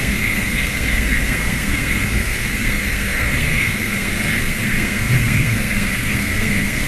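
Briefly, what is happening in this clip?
Steady low background hiss with a faint low hum and no distinct sounds in it: the room and microphone noise of a quiet live stream.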